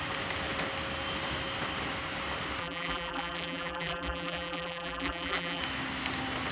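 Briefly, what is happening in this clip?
JR East 701-series electric train running, heard from inside the passenger car: a steady electric motor whine over the rushing noise of wheels on track, holding nearly one pitch with only a slight drift.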